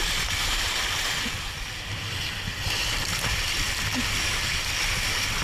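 Whitewater rapids rushing and breaking around a kayak, with a few splashes as the bow and paddle cut through the waves, over a low rumble of wind and water on the camera microphone.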